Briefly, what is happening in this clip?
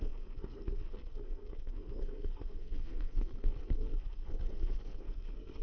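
Mountain bike climbing over rough, cracked sandy ground, heard through a camera mounted on the rider or bike: a constant clatter of irregular knocks and rattles, over a low rumble of wind on the microphone.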